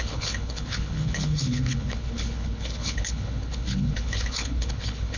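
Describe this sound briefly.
Wooden 7 mm knitting needles clicking lightly against each other, with the yarn rubbing, as a row of knit stitches is worked: a quiet, irregular run of small clicks.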